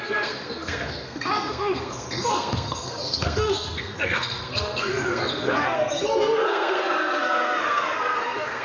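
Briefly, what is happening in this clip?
A basketball dribbled on a hardwood gym floor.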